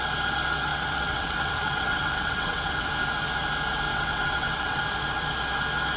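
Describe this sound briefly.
Santoker Q5 coffee roaster running mid-roast: a steady whir with several constant tones over an even hiss.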